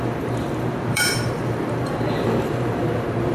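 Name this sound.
spoon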